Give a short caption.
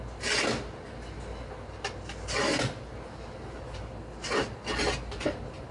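Intermittent scraping strokes of hand work on a masonry wall and its formwork, about six in all.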